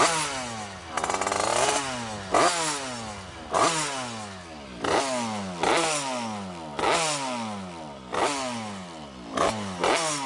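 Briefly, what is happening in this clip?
Derbi Senda's two-stroke Minarelli AM6 engine, bored to about 80 cc with a Top Performance maxi kit and running through an expansion-chamber exhaust, being blipped on the throttle while warm.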